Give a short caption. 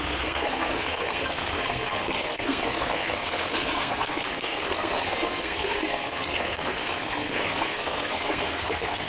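Shallow river water trickling and flowing steadily over rocks.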